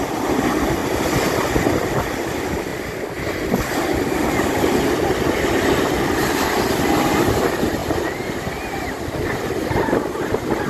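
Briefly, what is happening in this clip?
Ocean waves breaking and surf washing up the beach, the rush swelling and easing, with wind buffeting the microphone.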